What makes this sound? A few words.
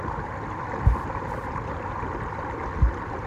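kayak hull water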